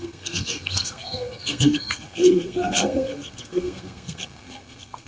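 Ballpoint pen writing on paper: faint, irregular scratching strokes as a word is written out by hand.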